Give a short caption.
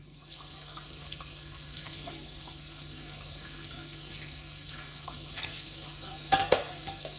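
Kitchen work.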